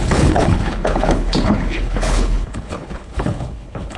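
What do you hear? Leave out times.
A car's rear seat base being pulled out and the fuel-pump access cover lifted off the floor pan: a run of knocks, scrapes and rustles from handling the cushion and cover.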